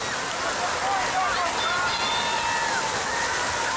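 Heavy rain falling in a steady hiss, with high-pitched voices calling out faintly over it.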